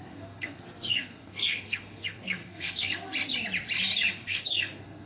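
A quick run of short, shrill animal calls, each sweeping steeply down in pitch, starting about a second in and stopping near the end.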